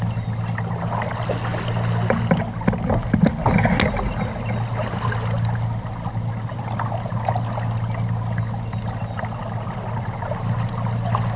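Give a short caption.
Kayak trolling motor humming steadily with water rushing along the hull.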